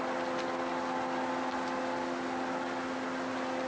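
A steady mechanical hum of several held tones over a faint hiss, with a few faint ticks.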